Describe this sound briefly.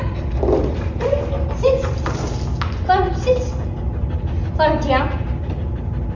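A goldendoodle panting, between a few short spoken words, over a steady low room hum.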